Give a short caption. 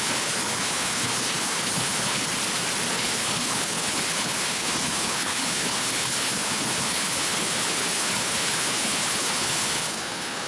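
Rushing whitewater of a river cascading over rocks, a steady loud hiss.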